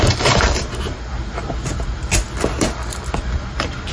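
Fingernails picking and scratching at the packing tape on a cardboard shipping box: a few faint, scattered scratches and small tearing sounds.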